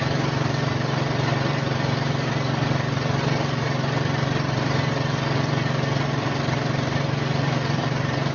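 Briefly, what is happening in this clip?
A small engine running steadily at constant speed, an unchanging drone with no revving or pauses.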